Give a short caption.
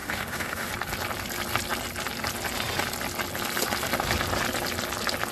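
A pot of fish and cabbage simmering in broth on an electric stove.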